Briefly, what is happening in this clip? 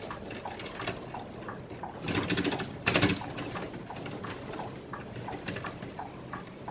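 Cabin noise of a Scania K320IA city bus on the move, with the engine and road noise running steadily.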